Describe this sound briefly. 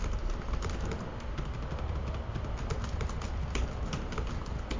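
Typing on a computer keyboard.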